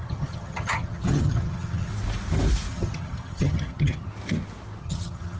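A handful of knocks and sharp clicks over a steady low hum: two heavier thumps in the first half, then three sharp clicks a little under half a second apart.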